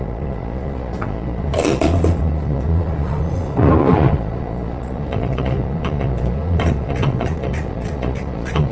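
Handling noises in a kitchen: a few sharp knocks and a short clatter from about one to four seconds in, then a run of small clicks and scrapes as a spatula stirs crepioca batter in a ceramic bowl.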